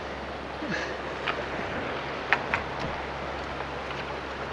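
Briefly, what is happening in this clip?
Steady wash of ocean surf against shoreline rocks, with a couple of faint short clicks.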